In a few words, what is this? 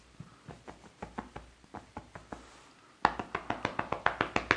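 hand tapping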